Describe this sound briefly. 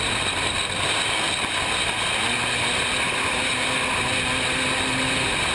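500cc micro sprint car engine running at racing speed, heard from on board the car with a constant rush of noise.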